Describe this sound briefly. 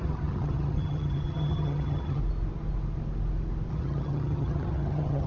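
Steady low rumble of a car heard from inside the cabin: engine and road noise in slow stop-and-go traffic.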